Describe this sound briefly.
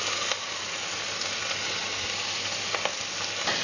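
Cluster beans sizzling steadily in a clay pot.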